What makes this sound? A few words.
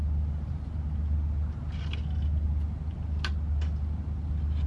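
hand tools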